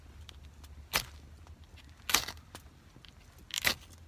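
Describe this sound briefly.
Ferro-rod fire starter scraped hard, throwing sparks into lint tinder to light a fire.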